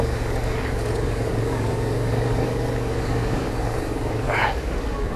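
Yamaha Ténéré 700's parallel-twin engine running steadily at low speed, with wind noise.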